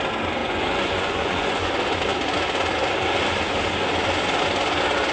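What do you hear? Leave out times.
A motor running steadily with a low hum, a dense, unbroken mechanical noise.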